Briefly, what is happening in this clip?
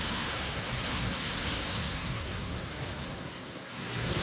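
Surf washing up a sandy beach.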